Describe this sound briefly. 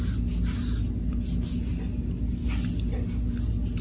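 Graphite pencil drawing lines on a sheet of paper: several short scratchy strokes.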